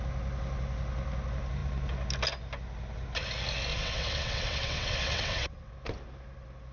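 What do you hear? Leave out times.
Vehicle engines idling steadily.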